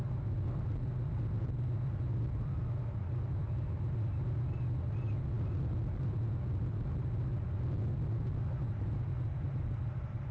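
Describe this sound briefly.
A steady, loud low rumble with no distinct events.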